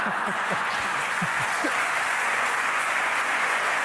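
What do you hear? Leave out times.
An audience applauding, a dense, even clapping that holds steady.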